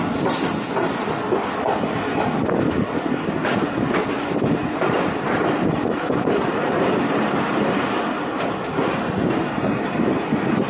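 Passenger train coaches running at speed, heard from on board: the wheels clatter over the track in repeated short metallic knocks. A high-pitched squeal comes in about half a second in and again near the end.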